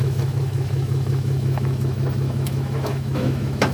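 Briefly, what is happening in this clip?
Off-road vehicle engine running, its revs stepping up and down several times under throttle, with a few sharp clicks.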